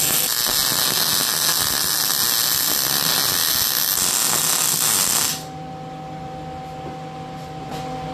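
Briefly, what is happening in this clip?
Wire-feed welding arc crackling steadily as beads are laid on steel frame rails.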